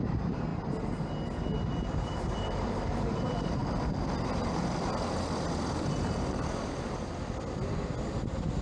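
Steady noise of a running vehicle, a continuous rough rumble without speech.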